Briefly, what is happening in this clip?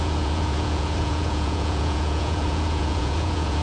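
Cessna light aircraft's piston engine and propeller droning steadily in flight, a loud, even, deep hum that does not change.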